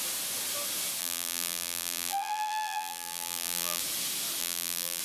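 Steady hiss of steam from a steam locomotive, with one short blast of its whistle about two seconds in.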